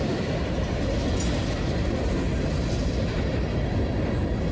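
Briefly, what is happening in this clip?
Freight cars (covered hoppers and tank cars) rolling steadily past at close range: a continuous rumble of steel wheels on rail.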